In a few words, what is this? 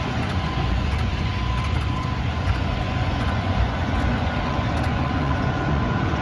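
model train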